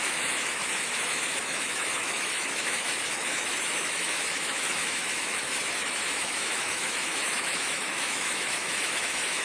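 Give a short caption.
Heavy rain pouring steadily, a loud, even hiss with no let-up.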